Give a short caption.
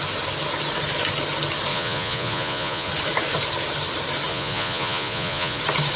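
Besan-battered brinjal slices shallow-frying in a frying pan: a steady sizzle with scattered small crackles, and a wooden spatula moving and turning the pieces in the pan.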